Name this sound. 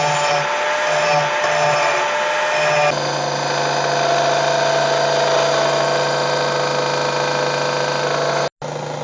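grinder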